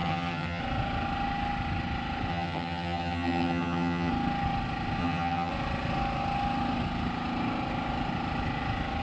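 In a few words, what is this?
boat engine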